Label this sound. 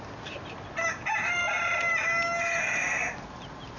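chicken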